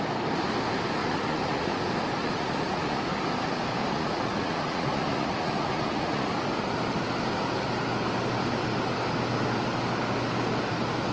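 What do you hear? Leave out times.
Tallulah River rapids rushing steadily over rocks.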